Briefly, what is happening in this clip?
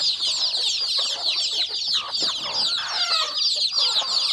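A flock of chickens feeding, clucking here and there, over a steady high chorus of many rapid peeping calls that runs without a break.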